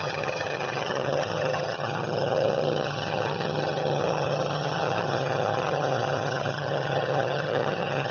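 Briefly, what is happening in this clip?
Scroll saw running steadily, its No. 7 blade cutting the outer outline of a thick wooden bowl blank.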